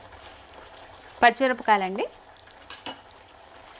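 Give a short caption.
Tomato paste with curry leaves frying in oil and ghee in a pan: a steady sizzle, with a spoon stirring and knocking lightly against the pan a few times.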